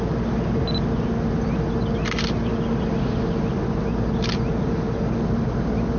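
Two sharp camera shutter clicks about two seconds apart, with a weaker third near the end, over the steady low drone of a distant Airbus A319 jet on final approach.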